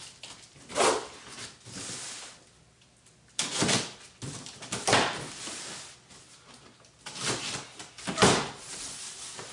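Cardboard shipping box being cut open: a box cutter slicing and scraping along the packing tape, with hands knocking and dragging on the cardboard. About half a dozen short scrapes and knocks with quiet gaps between, the loudest near the end.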